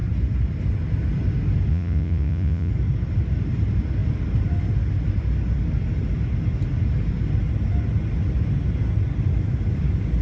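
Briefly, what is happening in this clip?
Cabin noise of a Boeing 737 jet airliner on approach, heard from a window seat over the wing: a steady low rumble of engines and airflow, with a faint hum above it.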